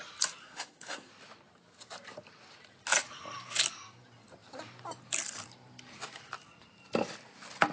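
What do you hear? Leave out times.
Old wooden railway sleepers being levered apart with a steel pry bar: irregular knocks, cracks and splintering of the dry, weathered timber.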